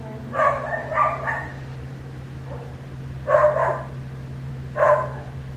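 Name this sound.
animal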